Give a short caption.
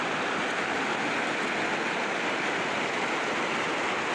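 Fast-flowing mountain river rushing, a loud, steady roar of water.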